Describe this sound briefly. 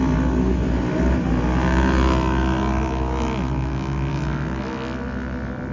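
Several side-by-side UTV engines running hard in a race, their pitches rising and falling with the throttle.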